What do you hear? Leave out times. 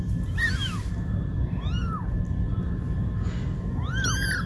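Kittens about 20 days old mewing: about a dozen short, high-pitched calls that each rise and fall in pitch, some overlapping.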